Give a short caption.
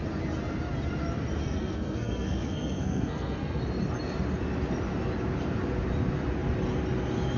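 Steady drone and rumble of airport ramp noise from aircraft and ground equipment running, growing slightly louder, with faint high whines now and then.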